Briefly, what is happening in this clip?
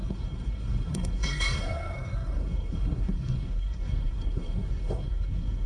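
Heavy rain drumming on a moving car's windshield and roof, a dense steady patter over a deep rumble of tyres on the wet road.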